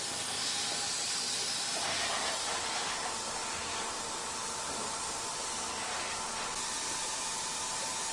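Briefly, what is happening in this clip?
Factory machinery running steadily in a ceramics glazing line: a loud, even hiss with a faint steady whine.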